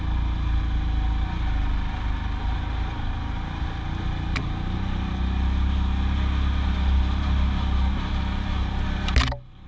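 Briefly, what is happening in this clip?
Quad bike (ATV) engine running steadily while riding, heard from on board.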